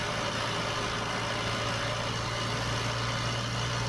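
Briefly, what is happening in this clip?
Toyota 2KD four-cylinder turbodiesel engine and road noise heard inside the cabin while cruising on a highway, a steady drone.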